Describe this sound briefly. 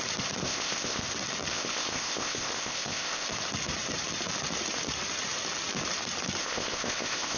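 Steady rain falling on forest foliage, a dense, even patter of drops.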